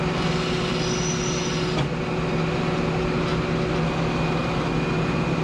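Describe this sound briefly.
Sawmill machinery running steadily as a white pine cant is worked on the carriage: a loud, continuous hum with faint steady high tones.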